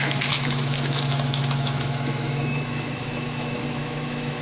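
Small office paper shredder's electric motor running, its cutters chewing through a printed card with a dense crackle for the first two seconds or so. The cutting stops and the motor runs on empty with a steady hum.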